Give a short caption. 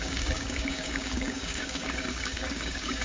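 Steady rush of flowing river water with a low rumble underneath.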